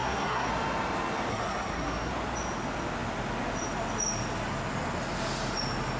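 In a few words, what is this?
traffic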